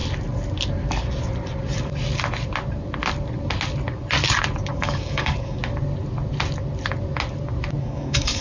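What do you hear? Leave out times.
Close kitchen handling sounds: a spoon clicking, tapping and scraping against a bowl as cooked rice is mixed with herb flakes, plastic containers and plastic wrap handled.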